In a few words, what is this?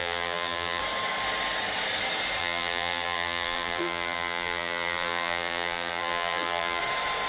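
hair dryer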